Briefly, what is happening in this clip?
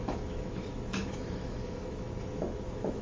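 Scattered small clicks and knocks, about seven in all.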